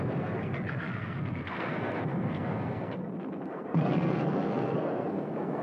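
Battle sound: a continuous din of explosions and artillery fire, with no distinct single shots, that jumps louder about three and a half seconds in.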